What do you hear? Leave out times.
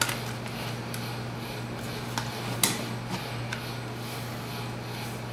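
Plastic back cover of a 7-inch tablet being pressed into place.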